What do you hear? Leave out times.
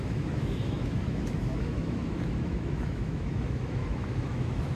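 Steady low outdoor rumble of wind on the microphone mixed with distant traffic.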